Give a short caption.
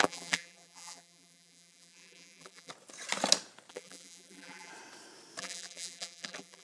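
Cellophane wrap and cardboard of a cigarette carton crinkling and rustling as it is handled by hand.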